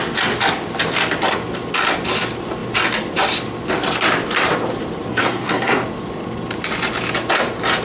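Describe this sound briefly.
Scissors snipping through printer paper in short, irregular cuts as a printed shape is cut out along its outline.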